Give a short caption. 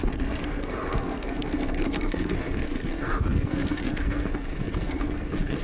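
Diamondback Mission 1 mountain bike descending a dirt trail at speed: tyres rolling and rattling over the ground, with wind buffeting the camera microphone as a steady low rumble.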